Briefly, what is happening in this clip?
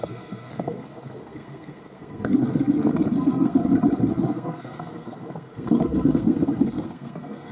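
Scuba diver breathing through a regulator underwater. A high hiss of each inhale alternates with a louder, lower bubbling rumble of exhaled air, about six breaths in a slow, even rhythm.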